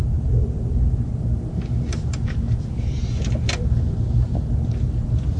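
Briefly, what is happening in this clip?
A 2000 Toyota 4Runner's engine idling steadily under the open hood.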